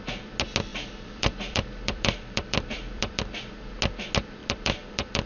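A recorded kick-drum trigger track played back: a string of sharp, dry clicks and ticks with no drum tone, spaced unevenly in the drummer's kick pattern and often in quick pairs. Each click marks one kick hit, the raw trigger signal that is to be turned into MIDI and replaced with a sampled kick.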